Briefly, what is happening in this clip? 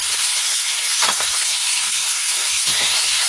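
Asparagus and onions sizzling steadily in a frying pan over a gas flame, with a few light clicks as a wooden spatula stirs them.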